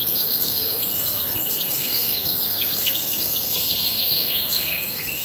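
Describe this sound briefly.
Birds chirping over a steady high hiss, a nature-ambience track that loops.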